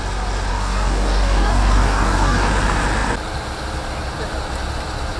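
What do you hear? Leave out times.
A heavy recovery truck's diesel engine runs with a steady low hum.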